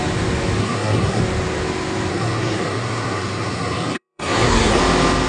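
A three-motor glass edging and beveling machine running with a steady motor hum and grinding noise. The sound cuts out completely for a moment about three and a half seconds in, then comes back slightly louder.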